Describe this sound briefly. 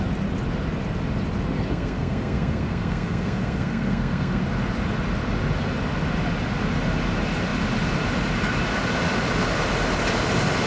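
KRL commuter electric train approaching on the rails.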